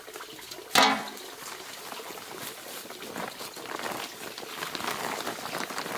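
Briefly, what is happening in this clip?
Dried rice grain being scooped and swept by hand on a sheet.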